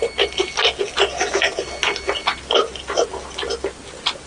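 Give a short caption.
Close-up wet chewing and lip-smacking of a roast pork knuckle (Schweinshaxe), with rapid irregular smacks and crunches of its chewy, crisp skin.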